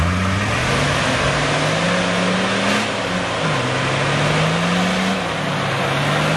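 Nissan Patrol 4x4's engine revving under load in deep mud, its pitch climbing, dropping and climbing again, with the hiss of spinning tyres throwing mud.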